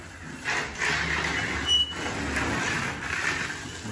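Paint roller on an extension pole rolling wet sealer onto a plastered wall: a rough, wet rasping that starts about a second in and fades near the end.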